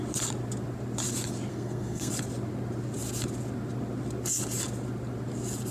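Baseball cards being slid one behind another in the hand, a faint swish about once a second, over a low steady hum.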